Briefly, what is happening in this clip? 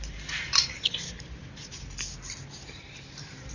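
A crowd of cats eating off a concrete floor: scattered small crunches and clicks over a low, unsteady rumble on the microphone.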